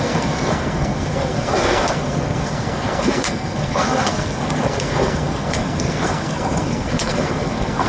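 Steady wash of flowing river water under a small wood cooking fire, with a few sharp pops from the fire, the clearest about three and six and a half seconds in.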